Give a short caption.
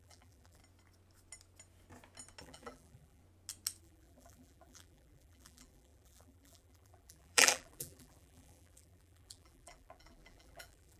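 Hands fitting small screws into a 3D-printed plastic stepper-motor bracket: scattered small clicks and taps of screws and plastic, with three sharper knocks spread through.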